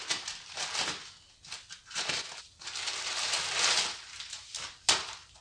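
Black plastic mailing bag crinkling and rustling in a series of bursts as it is unwrapped by hand, with one sharper crackle about four and a half seconds in.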